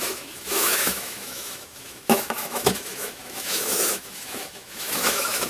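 Cotton quilting fabric panel rustling and swishing as it is lifted, shaken out and folded by hand, in several separate swishes, with one sharper tap about two seconds in.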